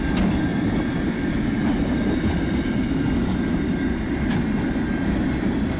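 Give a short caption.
Container train's loaded flat wagons rolling past at close range: a loud steady rumble with scattered sharp wheel clicks over the rails.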